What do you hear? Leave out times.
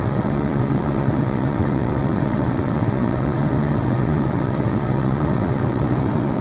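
Ford Escape's climate-control blower fan running at full speed, a steady rush of air through the dash vents.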